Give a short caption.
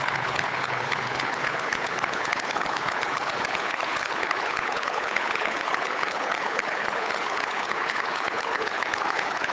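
Long, steady applause from many people clapping their hands.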